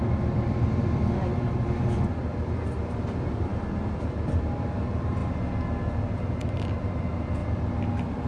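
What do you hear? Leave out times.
Regional passenger train running, heard from inside the carriage: a steady low rumble from the wheels and running gear, with scattered light clicks and rattles.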